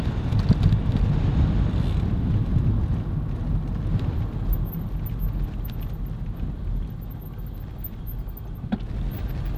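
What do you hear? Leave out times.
Wind buffeting the microphone of a camera on a moving bicycle: a steady low rumble.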